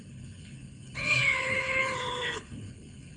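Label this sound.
cat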